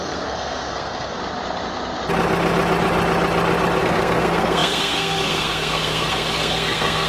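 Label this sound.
truck engine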